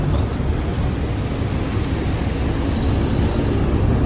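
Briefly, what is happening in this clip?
Road traffic on a wet street heard from a moving car through an open window: a steady rumble of engines and tyres on wet pavement, growing slowly louder.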